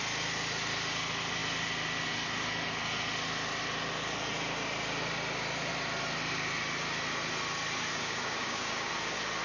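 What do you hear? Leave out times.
Board edger running at a steady pitch while a board is fed through and its edges are sawn off.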